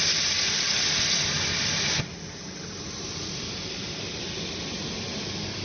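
CNC plasma torch cutting steel plate, a loud, even hiss. It cuts off suddenly about two seconds in as the arc goes out, leaving a quieter steady hiss.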